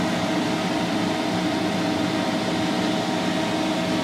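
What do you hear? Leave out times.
A steady machine hum with a few faint clicks scattered through it.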